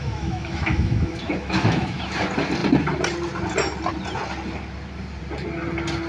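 Hitachi hydraulic excavator working: a steady diesel engine drone with a whining hydraulic pump. Over it come irregular knocks and clatter as soil and stones drop into the dump truck's steel bed and the bucket works the ground. The sharpest knock comes about three seconds in.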